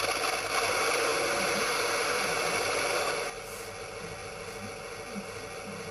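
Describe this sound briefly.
Small 12 V 30 mm fan fitted in place of the pump motor on a Heng Long RC tank smoke unit, running with a loud, even whir.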